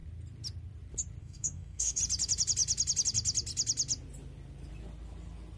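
Male olive-backed sunbird (sogon) singing: a few sharp single high chirps, then about two seconds of a fast, high trill of evenly repeated notes, roughly ten a second, which is the loudest part.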